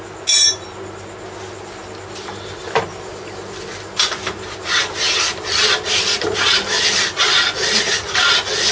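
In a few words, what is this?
file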